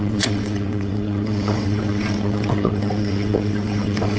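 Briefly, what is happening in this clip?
A steady low hum under faint, irregular clicks and ticks of rod and reel as a lure is worked.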